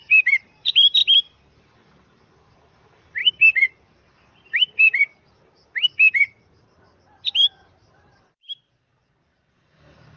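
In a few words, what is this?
bulbul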